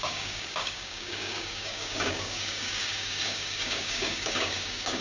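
Spiced banana-flower mixture sizzling in a metal kadai as a spatula stirs boiled potato pieces in, scraping the pan with several sharp knocks of the spatula against the metal.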